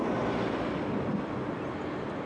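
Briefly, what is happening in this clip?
Jet engine noise from aircraft at the airfield: a small business jet's turbofans running as it taxis and lines up on the runway.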